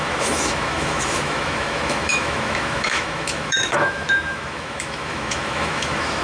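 Spoon and chopsticks clinking against ceramic bowls and the serving pan during a meal: a handful of sharp clinks in the middle, the loudest about three and a half seconds in, with a short ringing after it.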